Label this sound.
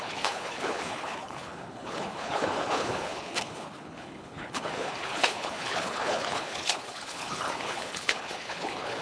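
swimming splashes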